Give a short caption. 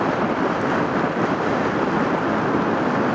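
Wind rushing over an action camera's microphone during a downhill ski run, a steady loud roar mixed with the hiss of skis sliding on packed snow.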